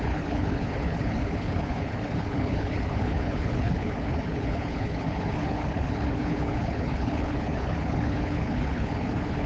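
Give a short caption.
Steady drone of a tanker's engine and machinery heard on board while the ship is under way, with a few constant hum tones over a low rumble.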